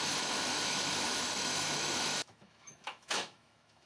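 Mi-17 helicopter's twin turboshaft engines running, a loud steady rush with a high hiss that cuts off abruptly about two and a half seconds in. Then two sharp knocks a quarter of a second apart, the second the loudest sound.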